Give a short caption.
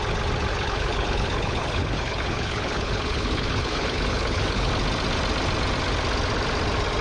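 1970 Ford 3000's 2.9-litre three-cylinder diesel engine running steadily while the tractor pulls a two-furrow mounted plough.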